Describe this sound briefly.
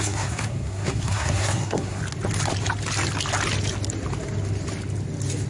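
Hands sloshing and splashing in watery grey cement slurry as a dry sand-cement chunk is dipped into it.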